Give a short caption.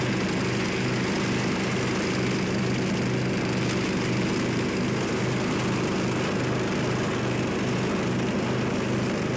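Murray lawn mower engine running steadily while bagging leaves.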